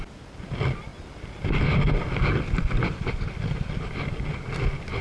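A hooked largemouth bass being reeled in and landed on a baitcasting rod: a sudden loud hit about one and a half seconds in, with half a second of splashing and rustle, then scattered clicks and handling noise.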